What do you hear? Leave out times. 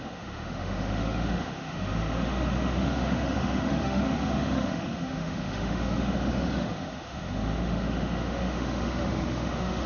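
JCB 3DX backhoe loader's diesel engine running, its revs rising and falling as it drives through shallow river water, with water splashing and spraying around the wheels and bucket.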